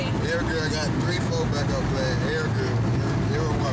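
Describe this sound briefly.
Steady low drone of a car's cabin while driving, with people's voices over it.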